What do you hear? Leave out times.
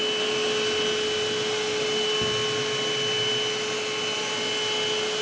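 Novete Wet & Dry battery handheld vacuum cleaner running steadily with a constant whine while sucking small loose debris off a hard tabletop, with a few sharp ticks.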